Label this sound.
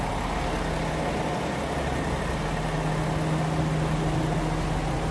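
train engine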